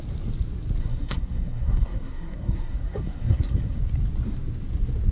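Wind rumbling on the microphone aboard a small boat at sea, a low uneven rumble, with one brief high tick about a second in.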